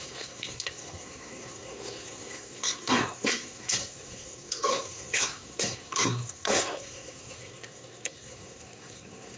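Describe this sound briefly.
A flat spatula scraping and knocking against the sides and bottom of an aluminium pot while stirring frying onions, tomatoes and spices.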